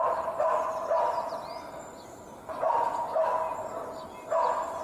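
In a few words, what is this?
dog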